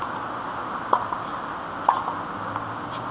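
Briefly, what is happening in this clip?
Tennis ball impacts on a hard court: about eight sharp, short knocks spread unevenly, from the ball bouncing on the court and being struck with the racket.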